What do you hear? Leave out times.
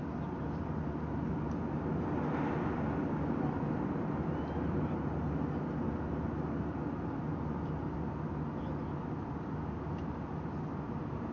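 Steady engine and airflow noise inside a jet airliner's passenger cabin in flight: an even drone with a low, constant hum.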